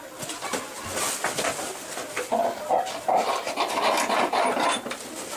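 Scraping and rubbing with scattered light clicks and knocks from hands-on work close by, busiest in the second half.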